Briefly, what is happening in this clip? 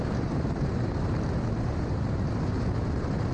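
Light single-engine propeller aircraft in flight: a steady engine and propeller drone mixed with rushing wind, heard from a camera mounted outside under the wing.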